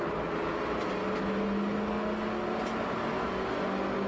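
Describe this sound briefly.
Ford Ka race car's small, standard four-cylinder engine running hard on track, heard from inside the stripped cabin.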